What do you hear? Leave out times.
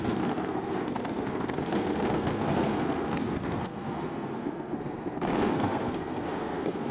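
Aerial fireworks bursting overhead: a dense, continuous run of crackling pops and bangs.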